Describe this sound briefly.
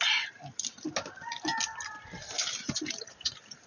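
People eating cooked crabs by hand: a scatter of short cracks and clicks as shell is bitten and broken, with sucking at the meat.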